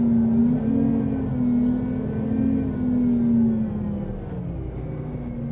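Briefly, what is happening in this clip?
Solaris Urbino 18 articulated bus's Euro 6 diesel engine pulling under load.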